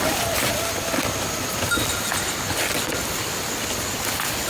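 Husked corn ears rustling and knocking as they are packed by hand into a woven plastic sack, in scattered short crackles.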